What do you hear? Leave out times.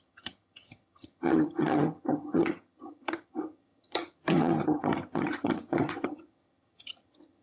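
Shaving foam mixed with glue and soap being stirred in a plastic tub, giving wet mixing noises in irregular bursts.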